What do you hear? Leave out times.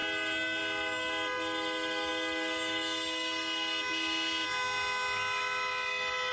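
Several car horns held down at once in a protest motorcade, their different pitches overlapping in a steady chorus with short breaks.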